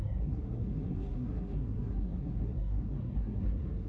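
Steady low rumble of engine and airflow noise inside the cabin of an Airbus A319 with CFM56 engines, descending on approach.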